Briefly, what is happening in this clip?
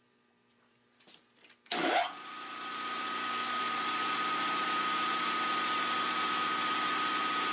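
A few light clicks.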